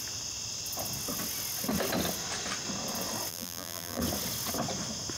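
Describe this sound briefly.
Insects trilling steadily in a high, faint chorus, with occasional soft knocks and rustles.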